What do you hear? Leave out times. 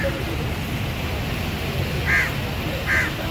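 Four short animal calls.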